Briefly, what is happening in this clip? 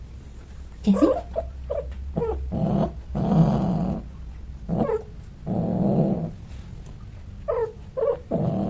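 Long-haired cats mating.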